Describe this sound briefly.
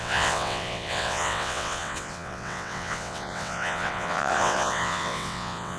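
Small 1/16-scale 4WD electric RC cars (stock SG1603 and SG1604 on road tyres) driving on gritty asphalt.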